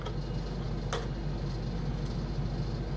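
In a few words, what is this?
plastic bottle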